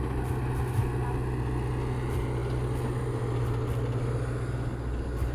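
Heavy equipment's diesel engine running steadily, a constant low hum.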